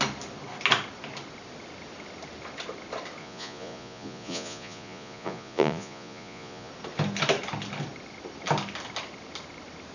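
Scattered faint clicks and knocks of small objects being handled: round dial thermometers set against a wall and small plastic mirror stands moved on a table, about half a dozen knocks in all, the loudest about five and a half seconds in.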